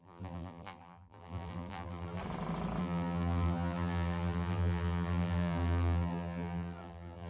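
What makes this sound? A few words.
generator engine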